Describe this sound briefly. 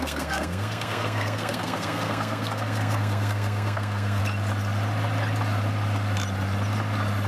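Caterpillar D4C crawler bulldozer working: its diesel engine runs at a varying pace, speeding up and dropping back several times.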